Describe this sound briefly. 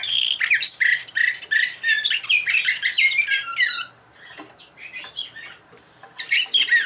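Canary singing: three long phrases of fast warbling trills and rolls, separated by pauses filled with scattered single chirps.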